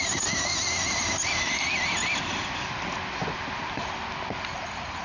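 Traxxas Slash RC truck's brushless electric motor whining high, its pitch wavering up and down with the throttle, then cutting off suddenly about two and a half seconds in. A few faint clicks follow.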